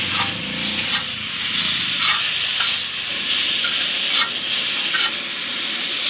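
Chow mein noodles sizzling on a large flat griddle while a metal spatula stirs and tosses them, with scattered clicks and scrapes of the spatula on the pan. The sound breaks off for a moment near the end.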